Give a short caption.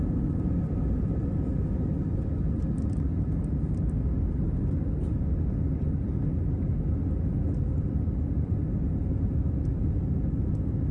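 Jet airliner's engines heard from inside the cabin on takeoff and climb.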